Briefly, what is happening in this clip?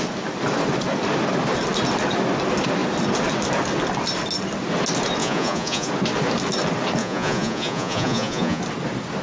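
Two Siberian husky puppies play-fighting, with small dog vocal and breathing noises over scuffling on a fabric surface.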